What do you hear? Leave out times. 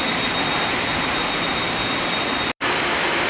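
Locomotive-hauled train with the Oya 31 clearance test car running past at a distance: a steady rolling rumble of wheels on rails with faint thin squealing tones.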